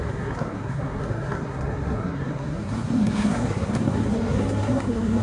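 Small 3.5-horsepower outboard motor pushing a dinghy, running steadily, then throttled up about two and a half seconds in, running louder and a little higher.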